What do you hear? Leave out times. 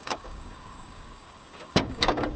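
1990 Chevy Silverado pickup's driver door opened and the hood release worked: a few sharp clunks and clicks of the door and latch.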